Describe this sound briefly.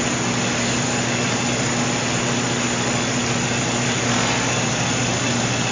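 Steady low hum with a hiss above it from the reflow oven system's running machinery, unchanging throughout.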